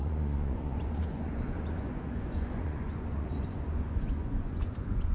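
Small birds chirping in short, high calls, several a second, over a steady low rumble.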